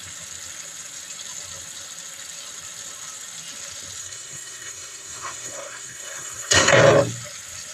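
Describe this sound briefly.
Stew simmering in a nonstick frying pan with a faint steady sizzle, while a metal spatula stirs and scrapes against the pan.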